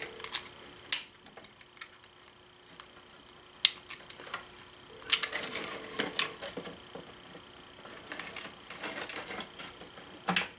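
Clicks and rattles of telephone cords and modular plugs being handled at a phone wiring block. A short steady tone sounds three times, about six seconds apart, in the cadence of a telephone line being rung during a test call.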